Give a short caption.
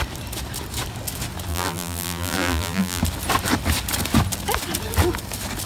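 A horse trotting on gravel arena footing, its hoofbeats coming as a steady run of short strikes.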